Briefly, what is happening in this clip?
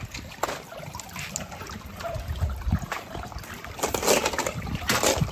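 Pool water splashing and sloshing as a skimmer net sweeps through it and scoops up plastic toy capsules, with water trickling and several sharper splashes.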